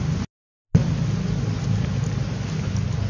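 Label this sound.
ambient noise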